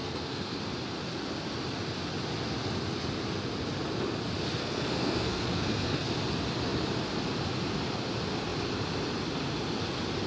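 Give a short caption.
Sea waves breaking onto rocks and a sandy beach.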